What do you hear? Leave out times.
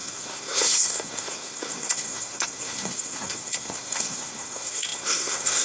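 Close-up eating by hand: wet chewing, lip smacks and sharp little clicks, with short noisy bursts as mouthfuls go in. Under it runs a steady, high-pitched, finely pulsing insect trill.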